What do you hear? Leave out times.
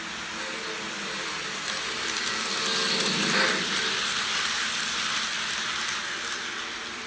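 Model steam locomotive and train running past on the track.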